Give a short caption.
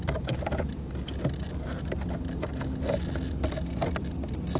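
Handling noise on a GoPro mounted on an RC helicopter: scattered clicks and knocks over a low steady rumble, with no motor or rotor running.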